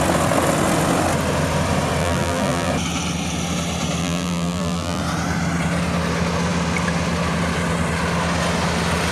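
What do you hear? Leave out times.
Kubota AR70 combine harvester running steadily.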